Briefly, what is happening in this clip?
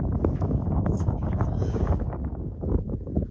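Phone handling noise: a low rumble with many small knocks as the phone is moved and turned around, with wind on the microphone.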